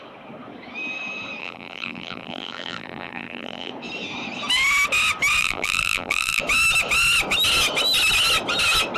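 Peregrine falcons calling: soft, scattered high squealing calls at first. From about halfway through comes a loud run of harsh, repeated calls, about three a second, running almost together for a moment near the end as another falcon flies in to the ledge.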